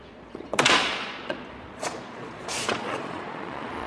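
Sharp knocks and clatter of hard parts at the car's front door while the side mirror is being unscrewed and freed: one loud knock about a second in with a short ringing tail, then two more knocks around two and three seconds in, followed by rustling handling.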